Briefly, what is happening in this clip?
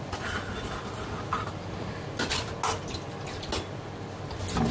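Hands patting and pressing a ball of rice-flour dough flat on a tawa, in separate bursts of soft slapping.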